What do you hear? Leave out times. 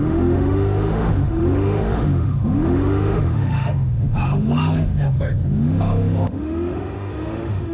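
Box Chevy's engine heard from inside the cabin while driving.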